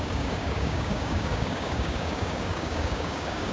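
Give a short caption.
Mountain-valley stream rushing steadily in an even wash of water noise.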